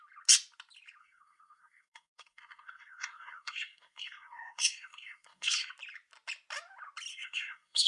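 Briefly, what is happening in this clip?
Budgerigars chattering: a busy run of short, high chirps and warbling notes, with a couple of brief pauses.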